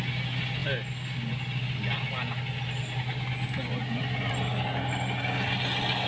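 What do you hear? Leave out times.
New Holland 8060 combine harvester's diesel engine running steadily as the machine drives along a road, a loud, even low drone, with motorcycle engines close by.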